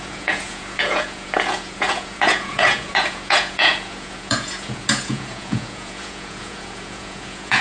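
Sharp scrapes and taps, about two a second, as chopped parsley and garlic are scraped off a wooden cutting board into a pan of grated vegetables, then a pause and one louder scrape near the end.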